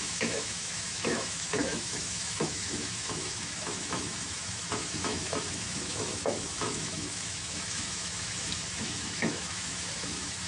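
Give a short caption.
Chopped onions and tomatoes sizzling in hot oil in a non-stick wok, frying down until the tomatoes soften.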